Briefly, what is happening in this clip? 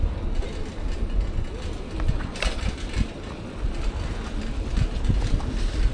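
Riding a city bicycle on a paved street: a steady low rumble of tyres on asphalt and wind on the action camera's microphone, with scattered small clicks and rattles.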